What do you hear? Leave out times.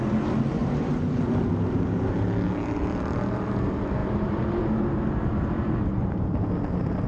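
Onboard sound of a modified race car's engine running at racing speed, its pitch repeatedly dipping and rising again as it laps the oval, with other race cars running close by.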